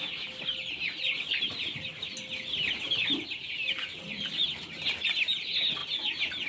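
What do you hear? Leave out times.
A flock of young desi chickens peeping and chirping together, a dense, continuous chatter of short high calls.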